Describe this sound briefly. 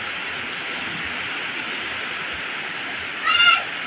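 Steady rain falling on leaves and wet ground, a continuous even hiss.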